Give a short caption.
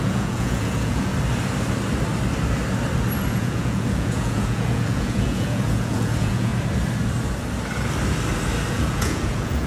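Street traffic.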